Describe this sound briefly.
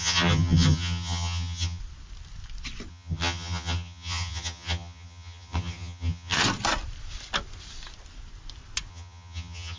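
Loose chimney bricks being shifted by hand: scraping of brick on brick and crumbling mortar.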